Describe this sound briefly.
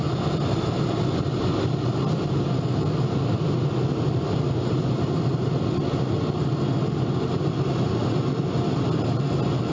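Model jet turbine engine running steadily, heard up close from beneath the airframe.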